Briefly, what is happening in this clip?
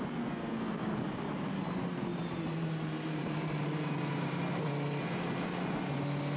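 Sport motorcycle engine at full race pace, its pitch climbing under hard acceleration and dropping away on braking and downshifts several times, over a dense rush of noise.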